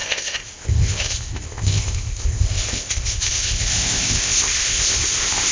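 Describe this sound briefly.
Land Rover engine working at low revs, its pitch rising and falling, while bush branches scrape and swish along the bodywork as the vehicle forces through dense scrub.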